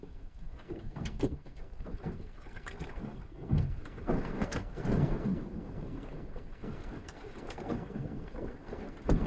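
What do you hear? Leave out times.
Wind buffeting the microphone and choppy sea slapping against the hull of a small drifting boat, in uneven swells with occasional knocks.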